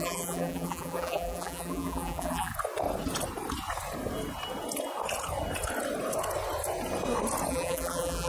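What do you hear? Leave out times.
Chewing and mouth sounds of people eating rice and fish curry by hand, with frequent small wet clicks and smacks.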